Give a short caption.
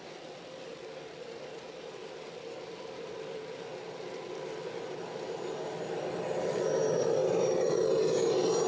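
G-scale model freight trains running on outdoor track: loaded coal hopper cars rolling steadily past.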